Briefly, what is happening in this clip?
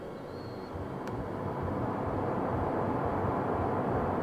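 Ambient pad played from a looped grocery-store field recording in Ableton Live's Simpler, run through ping-pong delay and reverb: a dense noisy wash with little clear pitch. Its texture shifts as the sample's start point is moved.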